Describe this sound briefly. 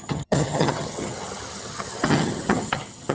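BMX bike being ridden on a concrete skatepark: tyres rolling, with many short clacks and rattles from the bike and its landings.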